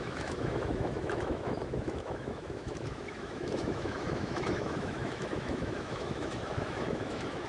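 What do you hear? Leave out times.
Miniature-gauge train running along its track, heard from on board a riding car: a steady rumble of wheels on rail with frequent short clicks over the rail joints.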